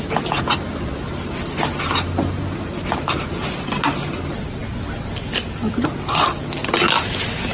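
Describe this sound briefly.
Chef's knife cutting through a loaf of bread on a wooden cutting board: crisp cuts and knocks of the blade on the board at irregular moments.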